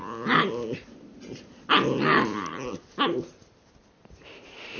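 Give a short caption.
Puppy growling in play in about four short bursts, one longer, while it chases and bites its own tail; quieter scuffling follows.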